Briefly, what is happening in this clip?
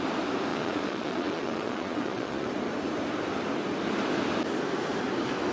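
Ocean surf: a steady roar of breaking waves.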